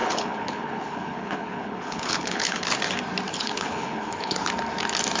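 Plastic bag around a whole packaged chicken crinkling as it is handled, a faint rustle at first and then a rapid run of crackles from about two seconds in.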